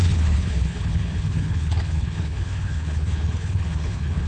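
Several police motorcycles' engines idling together, a steady, low engine note.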